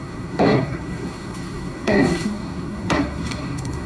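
Three short knocks of kitchen bowls being set down and handled on a counter, the second one the loudest.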